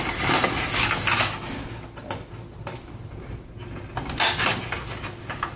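Power supply cables being handled and tucked into an open PC case: faint rustling and light clicks, with a louder rustle and click about four seconds in.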